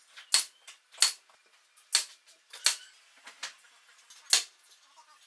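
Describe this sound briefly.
Brad nailer firing brads into wooden birdhouse pieces.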